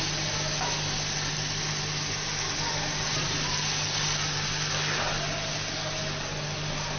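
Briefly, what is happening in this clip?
Onion and spice masala sizzling in oil in a pan.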